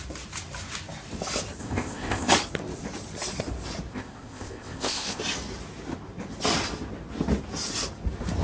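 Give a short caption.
A freshly bathed dog rubbing and rolling on a bed, the duvet and pillows rustling in repeated short bursts.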